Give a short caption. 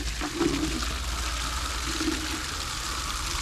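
Cordless impact wrench fires in a few short bursts to undo a fitting at the base of a gas storage hot water tank.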